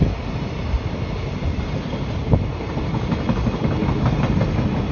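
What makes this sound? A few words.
freight train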